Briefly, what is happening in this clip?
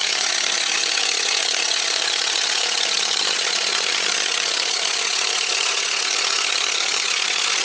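Garden tractor's engine running hard under load as it pulls a weight-transfer sled along a dirt pulling track, a steady, loud drone.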